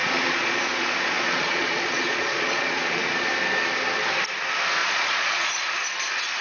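Running noise of a passenger train at speed, heard inside a coach vestibule: a loud, steady rush with a low hum. About halfway through, a click, after which the low hum drops away.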